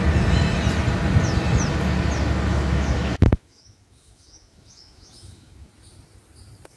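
Outdoor ambience: a steady low rumble with small birds chirping high and briefly. About halfway it breaks off with a loud click, and after that it is much quieter, with faint high chirps repeating.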